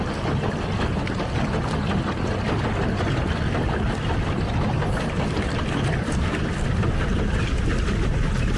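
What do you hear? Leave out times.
Steady low rumble of wind buffeting the microphone, mixed with water churning and lapping around a pedal boat.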